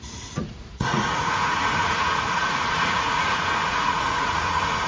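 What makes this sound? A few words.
gas torch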